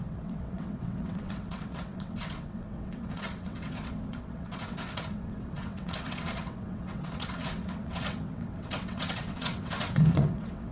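GAN 354 M magnetic 3x3 speedcube being turned at speed: a fast, uneven clatter of plastic clicks in quick bursts for about nine seconds of the solve. It ends about ten seconds in with a loud thump as the cube is set down on the mat.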